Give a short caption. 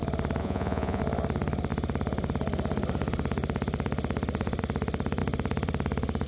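KTM 450 supermoto's single-cylinder four-stroke engine running at low speed under the rider, heard through a helmet camera.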